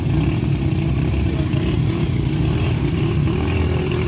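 Several motorcycle and scooter engines running together at low revs, their pitch wavering up and down as the bikes crawl through mud and gravel.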